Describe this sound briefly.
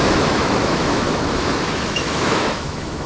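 Ocean surf breaking and washing up a sandy beach, with wind buffeting the microphone.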